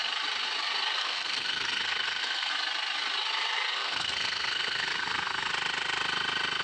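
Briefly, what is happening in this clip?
Corded electric hand-held rotary/demolition hammer running steadily into rock, a dense rattling noise with a high motor whine.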